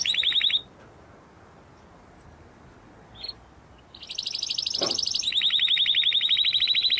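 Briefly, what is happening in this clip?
Canary singing three phrases of rapid rolling trills.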